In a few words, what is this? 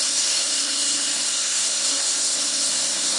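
drill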